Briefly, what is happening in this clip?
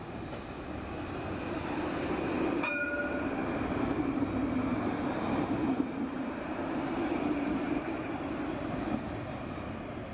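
City tram running past close by.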